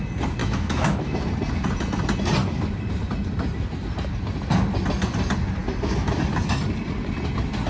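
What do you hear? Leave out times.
Freight train rolling past.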